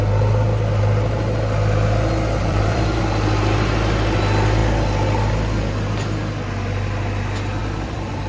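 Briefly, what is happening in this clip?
JCB 3DX backhoe loader's diesel engine running steadily with a deep hum as the machine drives.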